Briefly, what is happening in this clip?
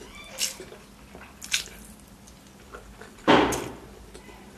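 Wet eating sounds from rice and mutton curry eaten by hand: sharp lip smacks and squelches at an irregular pace.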